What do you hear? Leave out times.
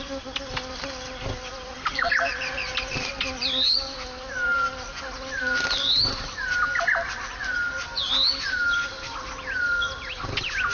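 Outdoor bush ambience of birds calling over a faint steady insect-like hum.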